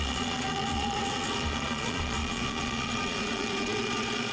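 Electric can opener running, a steady motor hum as it cuts around a can.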